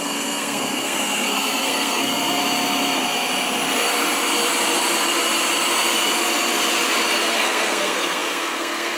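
Ecovacs Deebot N8+ robot vacuum running, a steady motor whir with faint high tones, as it vacuums across a carpet and onto the laminate floor.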